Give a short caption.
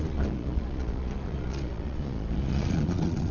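City street traffic with heavy vehicles' engines running, a steady low rumble.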